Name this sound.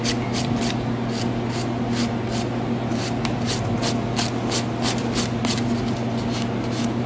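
nail file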